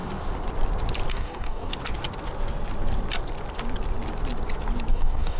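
Two Jindo dogs walking on a wooden boardwalk, their claws clicking irregularly on the planks, over a steady low rumble.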